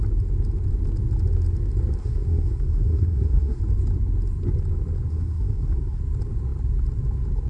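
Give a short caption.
Wind buffeting the microphone of a camera on a moving bicycle, a steady low rumble mixed with passing road traffic.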